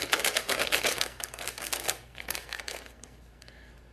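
Small clear plastic bag crinkling as it is pulled open by hand: dense crackling for about two seconds, a few softer crinkles after, then it dies away.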